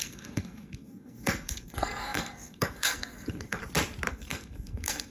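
Plastic Play-Doh roller tool being rolled back and forth over dough on a plastic tray, giving a dozen or so light, irregular plastic clicks and taps.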